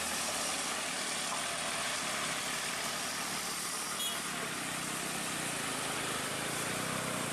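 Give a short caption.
Heavy diesel truck engine labouring up a steep grade and passing close.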